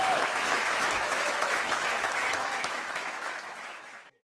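Audience applauding, dying away gradually and cutting off suddenly a little after four seconds in.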